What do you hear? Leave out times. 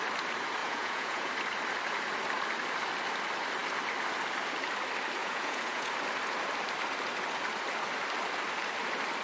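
Purgatoire River flowing: a steady rush of running water with no change throughout.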